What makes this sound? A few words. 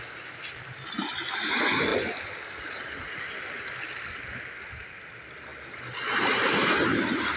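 sea waves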